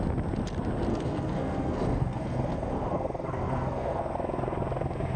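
Firefighting helicopter flying in, a steady rotor and engine rumble whose rapid blade beat becomes distinct about halfway through as it approaches.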